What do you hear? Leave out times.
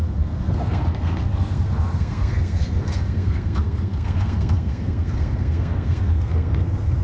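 CSX freight train of open-top cars rolling past close by: a steady low rumble of wheels on rail, with scattered clicks and knocks as the wheels cross rail joints.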